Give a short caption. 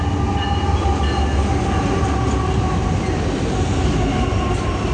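Freight train passing close by.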